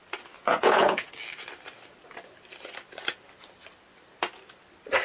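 Hands unwrapping a small mystery pin from its paper wrapping: a loud rustle of paper about a second in, then scattered small clicks and taps as the packaging is handled.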